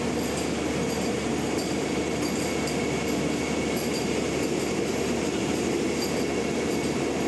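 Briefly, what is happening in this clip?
Vande Bharat Express electric multiple-unit train rolling past a platform as it pulls in.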